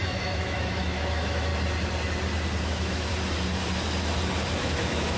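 Double-stack intermodal freight train rolling past, a steady loud rumble of wheels on rail with a strong low hum.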